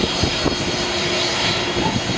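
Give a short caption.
Jet engines of a KLM Boeing 747 running with a steady whine and a low hum, with voices of onlookers over it.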